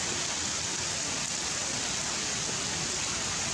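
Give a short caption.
Heavy rain falling steadily, an even downpour hissing on leaves and stone.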